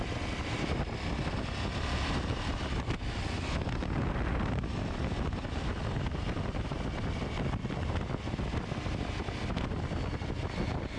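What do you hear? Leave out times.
KTM 890 Adventure's parallel-twin engine running under loud, steady wind buffeting on the microphone while riding.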